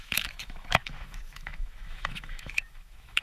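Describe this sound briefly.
Dense reeds rustling and crackling against the microphone as someone pushes through them at the water's edge, with several sharp snaps along the way.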